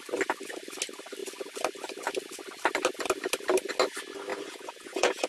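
Spatula folding thick chocolate cake batter in a glass bowl: irregular soft clicks, scrapes and wet slaps as it strikes the glass and turns the batter.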